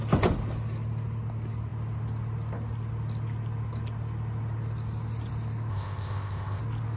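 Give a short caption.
Rear-load garbage truck engine idling steadily, with plastic trash bags rustling and scraping as they are thrown into the hopper.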